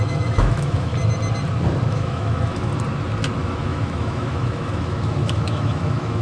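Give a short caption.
Steady low hum of commercial kitchen equipment, with scattered sharp clinks of metal utensils against steel bowls and pots.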